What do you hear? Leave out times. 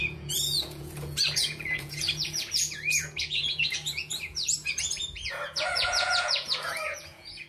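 Female oriental magpie-robin calling in quick runs of short, sliding high chirps.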